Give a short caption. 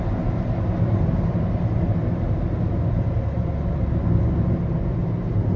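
Cabin noise of a moving Maruti Suzuki Baleno: a steady low engine drone with road rumble, swelling louder briefly a couple of times.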